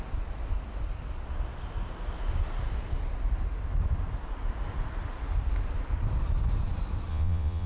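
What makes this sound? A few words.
aircraft engine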